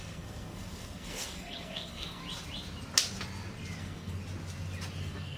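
Cotton cloth rustling as it is draped over a clay pot, with one sharp click about halfway through. A small bird chirps a quick run of about six short rising notes about one and a half seconds in.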